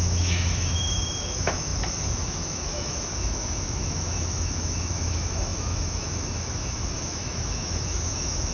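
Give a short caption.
Steady high-pitched chorus of insects, with a low steady hum underneath.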